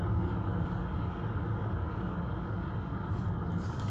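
Steady road and engine noise of a car driving on a highway, heard from inside the cabin: an even low rumble with no change in level.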